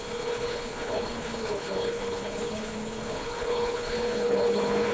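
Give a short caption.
Bissell upright vacuum cleaner running on carpet.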